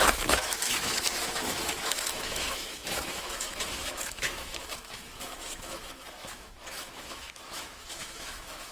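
Footsteps crunching through deep snow in snowshoes, close at first and then growing fainter and sparser as the walker moves away.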